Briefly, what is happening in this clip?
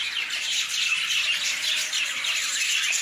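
A flock of lovebirds chattering, a dense, unbroken stream of high-pitched chirps and squawks from many birds at once.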